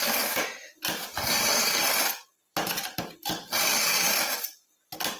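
Kitchen knife drawn repeatedly through the slot of a BAUM ZINDECH ZRT-400 manual pull-through sharpener: steel scraping on the sharpening inserts in about four strokes, each lasting about a second, with short breaks between them.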